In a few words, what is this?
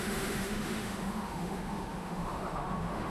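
wind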